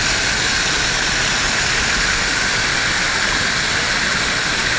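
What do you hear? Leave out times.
Creek water spilling over a low rock ledge in a small cascade, a steady rushing splash.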